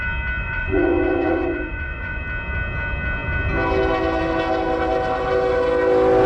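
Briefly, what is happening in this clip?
Union Pacific diesel freight locomotive's air horn.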